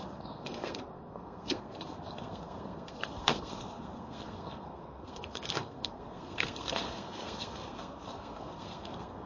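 Gloved hands pulling up weeds: leaves rustling and stems snapping and tearing in irregular crackles, the sharpest about three seconds in, with a cluster of snaps around five and a half to six and a half seconds in.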